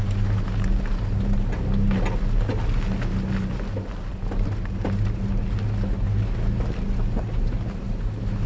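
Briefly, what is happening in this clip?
Off-road vehicle's engine running at low, steady revs as it drives along a dirt trail, with a few light knocks and rattles.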